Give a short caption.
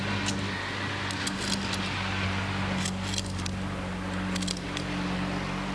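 City street traffic, with a vehicle engine running nearby as a steady low hum.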